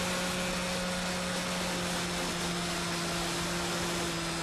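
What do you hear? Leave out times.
Electric motor and propeller of a Skywalker X5 flying wing heard from its onboard camera.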